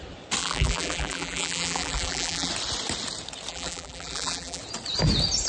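Close, loud rustling and crunching with several sharp snaps, starting suddenly just under half a second in and flaring again briefly near the end.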